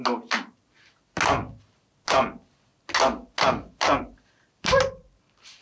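Hand claps and foot stamps played in a body-percussion rhythm: a quick run of five claps, then two single strokes and three quicker ones. Near the end comes one more stroke with a short shouted 'hoi!'.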